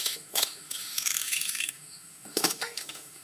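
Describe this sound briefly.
Large kitchen knife cutting and skinning a raw stingray on a wooden chopping board.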